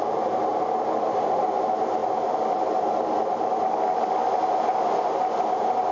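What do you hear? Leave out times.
Steady cockpit noise of an F/A-18 in flight: a continuous drone of the engines and rushing air with a humming whine.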